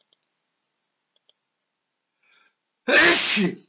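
A person sneezing once, loudly, about three seconds in; the sneeze lasts under a second.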